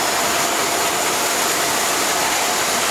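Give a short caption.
Blown-film plastic extrusion machine running: a steady, even machine noise with a constant whine, dipping briefly a few times.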